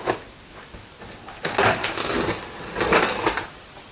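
Knife slitting the packing tape on a cardboard box: a sharp click, then about two seconds in and again a second later, scratchy slicing strokes through the tape and cardboard.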